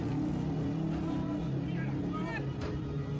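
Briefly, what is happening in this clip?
An emergency-vehicle siren wails.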